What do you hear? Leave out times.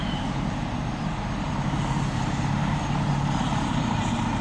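Caterpillar 631E wheel tractor-scraper's diesel engine running steadily under load as the scraper cuts and loads soil.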